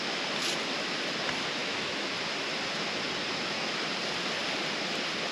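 A steady, even hiss of outdoor background noise with no distinct events in it.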